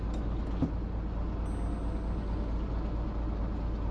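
Fishing boat's engine running with a steady low hum, with a single light knock about half a second in.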